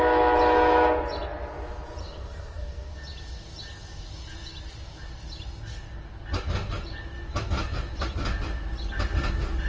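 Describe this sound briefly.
A diesel locomotive passes close with a loud, deep engine rumble.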